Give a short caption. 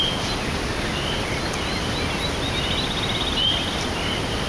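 A steady outdoor chorus of short, high peeping calls, many overlapping.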